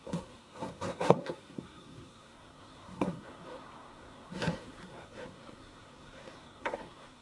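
Chef's knife cutting aubergine strips and knocking on a plastic cutting board: a quick run of chops about half a second in, then single knocks every second or two.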